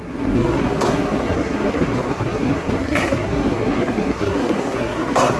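Steady background noise with three faint, brief clicks about two seconds apart.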